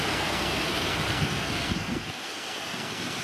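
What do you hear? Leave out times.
Water rushing and splashing steadily into the polar bear pool, a continuous churning rush.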